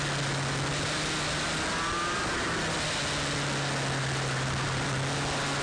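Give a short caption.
Racing kart engine heard on board, loud.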